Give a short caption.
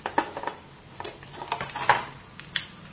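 Hands handling a hard plastic packaging tray and a neckband Bluetooth earphone.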